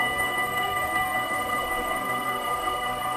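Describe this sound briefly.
An approaching Dutch NS intercity electric train: several steady ringing tones over a hiss that slowly grows louder.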